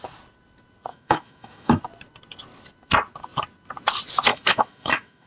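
Hardcover picture book being handled and opened: a few separate sharp taps and knocks, then about four seconds in a quick cluster of clicks and rustling as the stiff cover and pages are turned.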